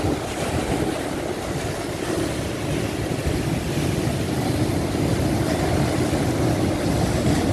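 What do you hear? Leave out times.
Rough, stormy sea surf breaking and washing over a rocky shore in a steady rush, with wind buffeting the microphone.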